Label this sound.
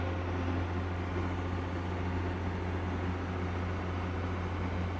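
excavator engine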